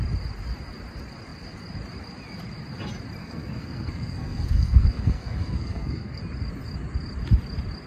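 Crickets chirring steadily in a high, even drone. A few soft low knocks from plates and serving tongs being handled come about four and a half seconds in and again near the end.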